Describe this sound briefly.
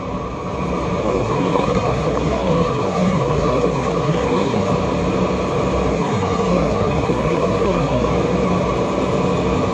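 A large propane torch burning with a steady roar as it heats a steel branding stamp for marking tools.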